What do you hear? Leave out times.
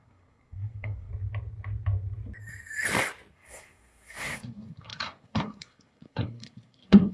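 Small steel drill-gearbox parts handled and turned by hand.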